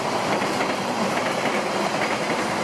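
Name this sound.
train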